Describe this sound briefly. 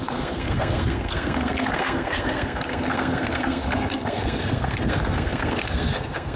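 Mountain bike riding over a rough dirt forest path: tyres crunching and the frame rattling with irregular knocks as it bumps along.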